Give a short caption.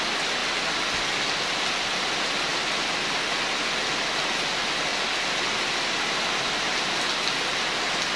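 Steady rain falling, a continuous even hiss that neither builds nor eases.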